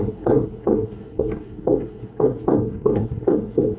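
Pen stylus tapping and clicking against a tablet screen while a word is handwritten: about a dozen short, irregular clicks as the strokes go down.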